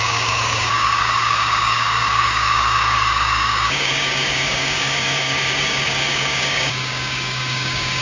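5015 radial blower fans of a 3D printer part cooling duct running at 100% power: a steady rush of air with a whine, changing abruptly about a second, three and a half and six and a half seconds in as the fan setup changes between single and dual fans.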